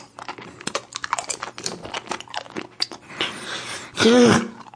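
Super Lemon sour hard candies clicking against teeth and being crunched in the mouth as more are put in, a quick run of small sharp clicks. About three and a half seconds in, a short muffled grunt from the mouth, rising and falling in pitch, is the loudest sound.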